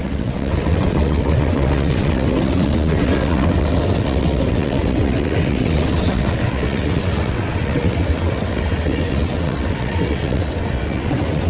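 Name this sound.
freight train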